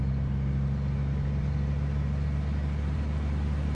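Steady low drone of a car's engine and cabin noise, heard from inside the car.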